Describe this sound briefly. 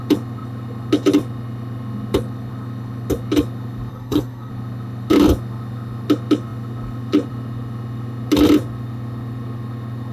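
Hard disk drive inside a Dell Dimension 4700 desktop seeking.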